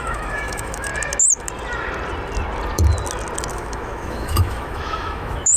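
Hawfinch giving short, sharp, very high "tzik" calls, twice, about four seconds apart, over fainter twittering of other birds. Two dull knocks sound in between.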